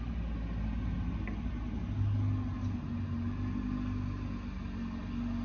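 Mk1 Ford Escort's engine running at low revs as the car creeps forward, its note swelling briefly about two seconds in.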